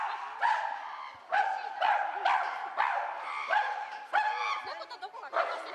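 Chimpanzee calling: a long run of loud, repeated barking calls, one after another about every half second to a second.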